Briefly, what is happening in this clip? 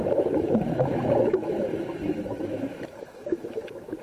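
Underwater camera sound of scuba diving.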